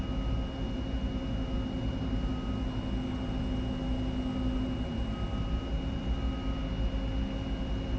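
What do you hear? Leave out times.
Jet engines running steadily on an airport ramp.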